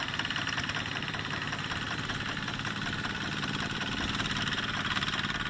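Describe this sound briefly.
Kubota ZT155 single-cylinder diesel on a two-wheel walking tractor, running steadily with a fast, even chugging beat as it pulls a loaded trailer through deep mud.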